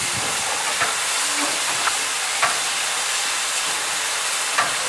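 Class 01 steam locomotive 01 1533 standing with steam escaping in a steady hiss. A few faint short clicks sound over it.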